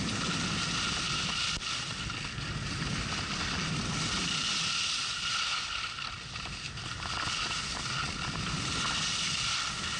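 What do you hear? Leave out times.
Wind rushing over an action camera's microphone and skis scraping across packed snow during a fast descent.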